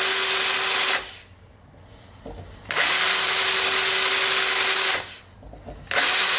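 Cordless battery drill boring a small pilot hole, about 1/16 inch, into the cast-iron cylinder wall of an old refrigeration compressor. The drill runs at a steady speed in three goes of one to two seconds each, with short pauses between.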